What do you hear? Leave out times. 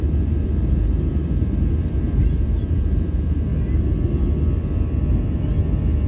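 Airliner cabin noise during takeoff and initial climb: the engines at takeoff power make a loud, steady low rumble, with faint steady higher tones above it.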